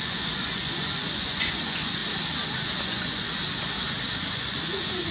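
Steady hiss of water and outdoor noise with faint splashing from macaques swimming in a shallow pond, a few light ticks, and one brief louder sound near the end.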